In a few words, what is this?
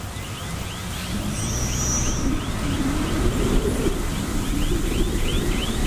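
heavy machinery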